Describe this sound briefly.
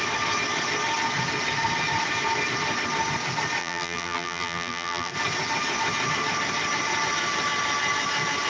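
Bosch cordless drill spinning a circular-saw armature while a file scrapes its copper commutator.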